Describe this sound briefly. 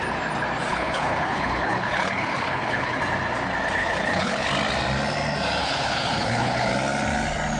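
Heavy vehicle engine running steadily.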